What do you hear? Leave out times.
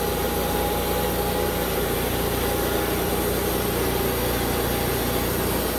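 Wood-Mizer LT40 portable band sawmill engine running at idle.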